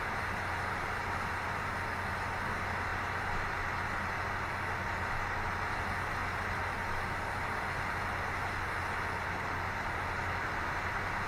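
Mini CNC 3018 engraving machine at work: its 24 V 775 DC spindle motor runs steadily at speed while the machine engraves. A few brief louder bumps come at about three and a half, five and a half and seven seconds in.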